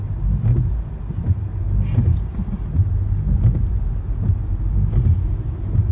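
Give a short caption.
Car interior noise while driving: a steady low rumble of the engine and tyres heard from inside the cabin.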